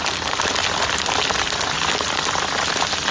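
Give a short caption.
Small shrimp deep-frying in a wok of hot oil: a steady, dense sizzle and crackle of many small pops as the shrimp are tipped into the oil and fry.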